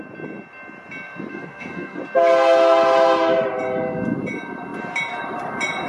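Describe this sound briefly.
Freight locomotive's Nathan K3HA air horn sounding the grade-crossing signal: long, long, short, long, each blast a chord of several notes, as the train approaches and passes the crossing. The crossing bell rings steadily under it, and the locomotive and train rumble grows louder as they pass.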